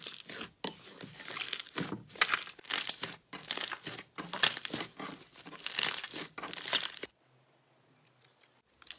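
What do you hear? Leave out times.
Slime being pressed, squeezed and kneaded by hand.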